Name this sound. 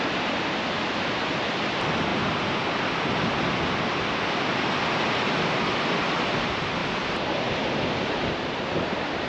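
waterfall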